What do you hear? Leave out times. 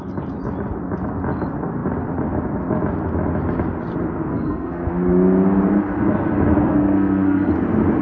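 BMW 128i's straight-six running through a straight-pipe exhaust (only the primary catalytic converters left), accelerating toward the microphone and growing steadily louder.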